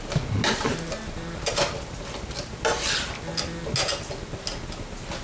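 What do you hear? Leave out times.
Wooden spatula and spoon scraping and knocking against a wok as fried rice is stirred and tossed. The strokes come irregularly.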